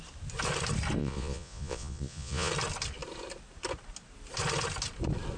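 Rotax 582 two-stroke engine of a microlight trike being pull-started with the recoil rope, turning over with a short rumble on each pull, about every two seconds, and not catching. The engine has been cutting out and now won't start, and the owner thinks he may have flooded it.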